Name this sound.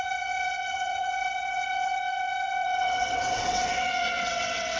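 train horn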